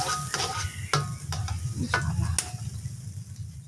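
Metal spatula scraping and clanking against a hot wok as margarine melts in it, with a light sizzle underneath. The strokes stop about two and a half seconds in, and the sizzle fades after that.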